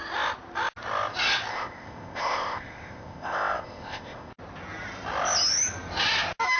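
Birds calling harshly outdoors: a series of loud, rasping caw-like calls, roughly one every half second to a second, with a short high squeak near the end, then the sound cuts off abruptly.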